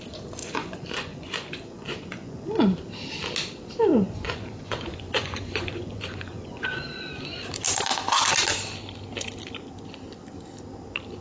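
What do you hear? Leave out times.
A person biting into and chewing crispy batter-fried fish close to the microphone: scattered crisp crunches.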